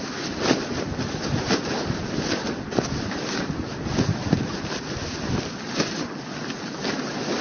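Alpkit Kloke bivvy bag rustling and crinkling in quick, irregular bursts as a person wriggles into it, over a steady wash of wind on the microphone.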